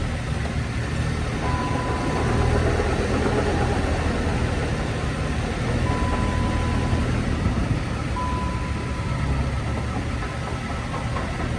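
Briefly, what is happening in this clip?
Dodge Caliber engine running at idle, a steady low hum carrying an odd noise the owner calls wretched and cannot yet place.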